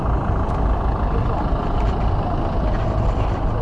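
A heavy engine running steadily at idle, a low, even rumble.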